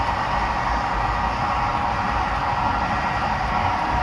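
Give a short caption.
Steady rolling whir of a long HO-scale model freight train of hopper cars running along the track.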